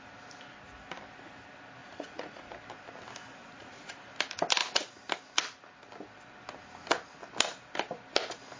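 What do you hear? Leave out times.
Fingers handling a thin plastic deli cup and its paper towel lining.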